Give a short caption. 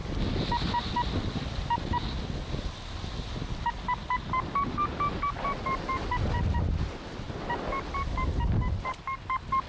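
Paragliding variometer beeping in strings of short tones whose pitch rises and falls in slow arcs, the sign of the glider climbing in lift, over heavy wind noise on the microphone that swells in gusts.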